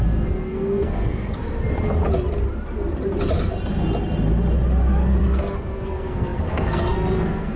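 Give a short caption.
Toyota counterbalance forklift running and manoeuvring, its motor and hydraulics whining up and down in pitch as it drives and turns, with several sharp clanks from the mast and load along the way.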